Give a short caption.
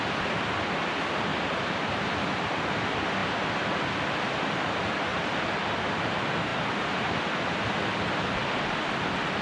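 Steady, even rushing noise at a constant level, with no distinct events in it.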